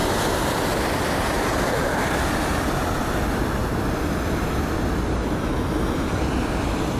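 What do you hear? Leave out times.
Steady rushing of river water pouring over a low concrete dam, an even, unbroken roar of white water.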